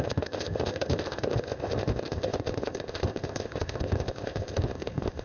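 Golf cart driving over grass, its body rattling with frequent irregular knocks over a low rumble.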